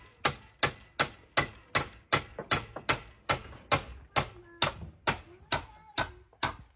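Hammer nailing wooden roof beams together: a steady run of sharp blows on wood, about two and a half a second.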